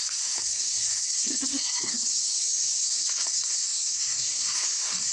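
Steady, high-pitched shrilling of summer insects in sunlit scrub, with one brief voice-like call about one and a half seconds in.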